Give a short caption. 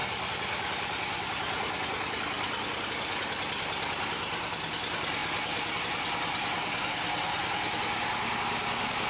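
Band sawmill machinery running steadily: the blade and its drive make a constant mechanical hum and whine.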